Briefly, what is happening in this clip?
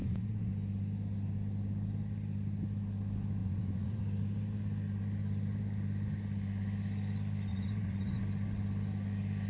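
John Deere 8520 tractor's six-cylinder diesel working steadily under load, pulling a five-furrow reversible plough.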